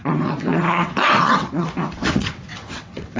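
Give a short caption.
Two dogs barking and play-growling in rough play, in repeated short bursts.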